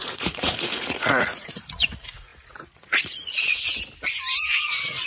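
Long-tailed macaques calling while crowding round to be fed: short rising squeals, a burst of shrill screeching, then one long wavering call near the end.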